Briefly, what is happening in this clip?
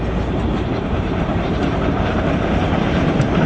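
HO scale model freight cars rolling along the track.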